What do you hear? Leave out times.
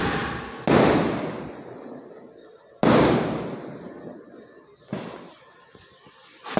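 Firecrackers going off.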